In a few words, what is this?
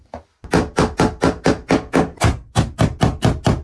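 hammer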